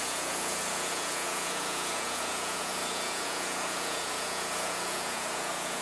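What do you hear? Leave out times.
Unimanix ARH-4070GDCS hot-water pressure washer blasting a painted, rusty steel plate: a loud hiss of the high-pressure jet over the steady hum of the machine running.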